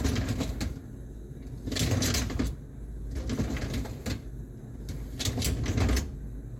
Sound effects > Objects / House appliances
DRWRMisc-Samsung Galaxy Smartphone, MCU Dishwasher Drawer, Slide Open, Close Nicholas Judy TDC
A dishwasher drawer sliding open and closed.
close, dishwasher, drawer, foley, open, Phone-recording, slide